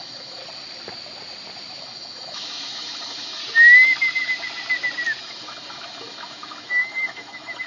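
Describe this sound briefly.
A shallow stream running over rocks, a steady rush of water.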